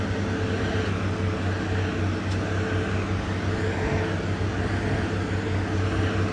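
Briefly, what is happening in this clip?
Diesel engine of a heavy road-building machine, a motor grader or roller compactor, running steadily under work as a continuous low hum with a steady higher drone above it.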